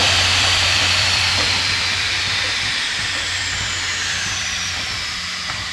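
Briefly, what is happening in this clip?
Growler's air suspension venting air as it lowers to its kneeling height: a loud, steady hiss that slowly fades, with a thin whistle sliding down in pitch.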